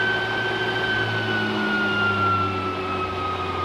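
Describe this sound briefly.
Nissan SR20VE engine in a front-wheel-drive N15 Pulsar running hard under load on a chassis dyno.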